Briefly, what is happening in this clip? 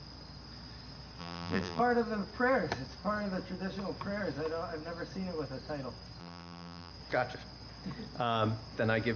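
A steady, high-pitched chorus of crickets runs under a man reading aloud into a microphone. His voice comes in short phrases with pauses between them.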